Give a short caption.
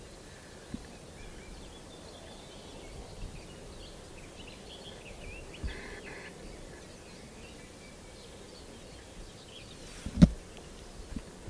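Outdoor meadow ambience: a steady faint background hiss with scattered faint bird chirps.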